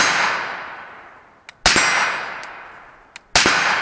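Three shots from a suppressed AR-15 rifle, about 1.7 seconds apart, each a sharp crack followed by a steel plate target ringing and fading away.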